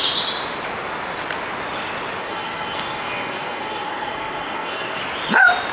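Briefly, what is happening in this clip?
A red fox vixen calling to her grown cubs.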